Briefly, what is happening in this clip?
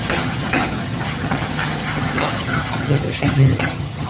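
Reddish onion and tamarind sambal sauce simmering and sizzling steadily in a pan over a gas burner.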